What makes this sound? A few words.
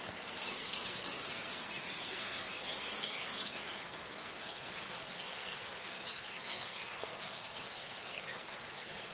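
cardinal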